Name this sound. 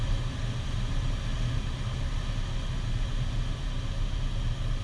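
light aircraft engine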